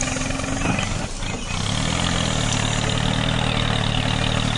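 Tractor engine idling with a steady low note, broken by a few clicks about a second in before settling on a slightly different note.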